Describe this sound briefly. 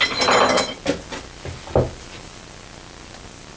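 Small metal parts and hand tools being picked up and set down on a wooden workbench: scattered clicks, clinks and light knocks, with two brief rustling spells.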